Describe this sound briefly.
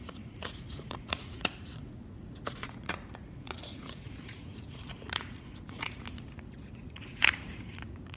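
Small toy wrapper being crinkled and torn open by hand, with scattered sharp crackles and clicks.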